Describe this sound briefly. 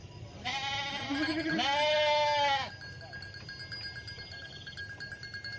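Sheep of a local West Javan (Pantura) breed bleating in a grazing flock.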